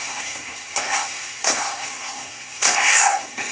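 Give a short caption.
Wooden spatula stirring and scraping a frying dal and egg mixture in a steel kadhai.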